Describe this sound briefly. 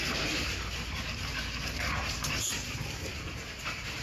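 American bully puppies play-wrestling with an adult dog, giving short yips and whimpers over a patter of scuffling clicks.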